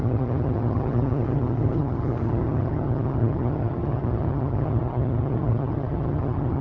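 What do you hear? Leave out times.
Spray-booth ventilation running with a steady low hum, and a gravity-feed spray gun hissing as it sprays clear coat.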